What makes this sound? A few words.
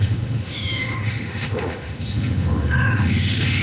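cat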